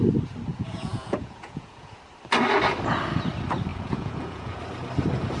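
A vehicle engine starts with a sudden loud catch about two seconds in, then keeps running steadily.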